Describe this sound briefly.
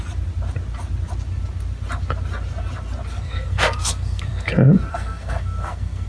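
Pen-style eraser (Tombow Mono) rubbing on toned sketch paper in short strokes to lift graphite, faint.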